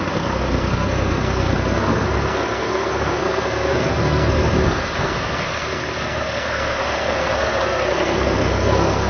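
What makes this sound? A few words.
tractor engine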